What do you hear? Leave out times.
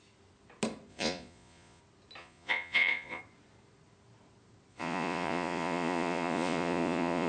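A few sharp metallic taps and clinks from hand work on a metal pommel block.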